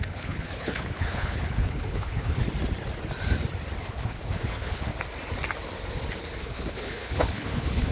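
Wind buffeting a phone microphone outdoors, an uneven low rumble that rises and falls, with a few faint clicks scattered through it.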